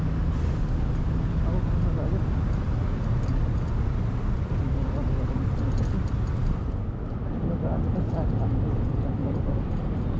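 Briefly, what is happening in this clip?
Riding a motorbike at low speed through city traffic: a steady low rumble of the bike's engine and the vehicles around it.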